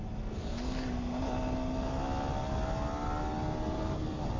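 Yamaha R15M's 155 cc single-cylinder engine running at highway speed under the rider, its note climbing slowly as the bike gathers speed, over a constant low wind rumble on the microphone.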